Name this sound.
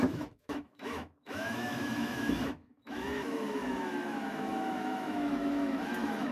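drill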